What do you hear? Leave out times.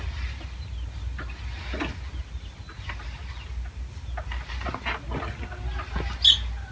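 Chickens clucking faintly in short scattered calls over a steady low hum.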